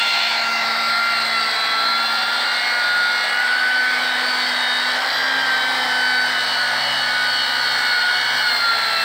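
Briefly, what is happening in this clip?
Angle grinder fitted with a 120-grit sanding disc running steadily against a wooden door frame, sanding the wood smooth for polish. Its motor whine dips and rises a little in pitch as the disc is pressed into the wood and swept across it.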